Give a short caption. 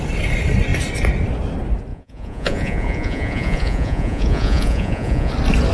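Wind rumbling on the microphone, mixed with tyre and road noise from a bicycle being ridden along a city street, plus a couple of faint clicks.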